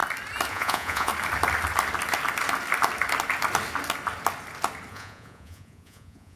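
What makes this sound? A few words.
applause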